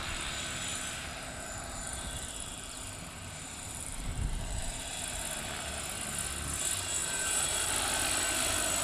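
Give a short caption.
Scale Lama RC helicopter in flight, its onboard sound module playing a steady turbine whine over the chop of the rotor blades.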